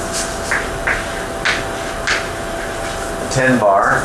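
Chalk tapping and scratching on a chalkboard, about five short, sharp strokes over the first two and a half seconds as a line of figures is written, over a steady hum. A brief voice sound comes just before the end.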